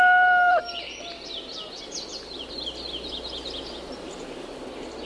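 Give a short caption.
Farmyard ambience.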